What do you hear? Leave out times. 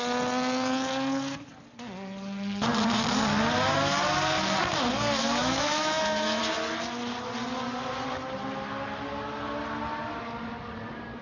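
High-powered car engine revving hard as the car accelerates.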